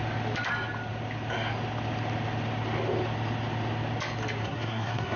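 A heavy diesel truck engine idling with a steady hum, with a few sharp metal clanks as the underlift fork gear is handled.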